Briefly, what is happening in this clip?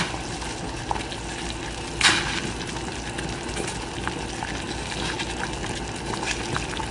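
Saucepan of tom yum broth bubbling on the stove.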